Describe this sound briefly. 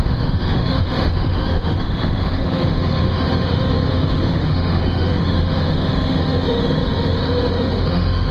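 Small passenger boat's engine running steadily under way.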